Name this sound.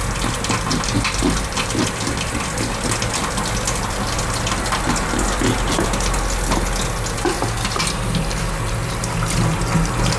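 water tap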